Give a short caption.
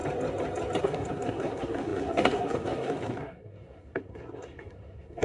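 Electric sewing machine stitching a zipper seam with a zipper foot, running in three bursts with pauses and small clicks between.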